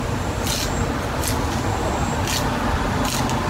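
Leaves being picked by hand off fresh leafy stems: a few short, crisp snaps and rustles, roughly one a second, over faint steady background noise.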